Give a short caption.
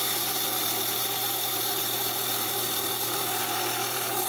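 Lapidary trim saw running steadily, its diamond blade grinding through an agate held against it in the coolant. There is a constant motor hum under the cutting noise.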